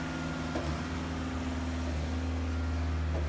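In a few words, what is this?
concrete pump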